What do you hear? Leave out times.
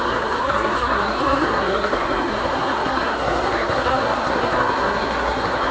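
Motorstar Easyride 150N scooter's single-cylinder four-stroke engine idling steadily. The engine is nine months old and has never been opened, and the owner says it still sounds good with no trouble.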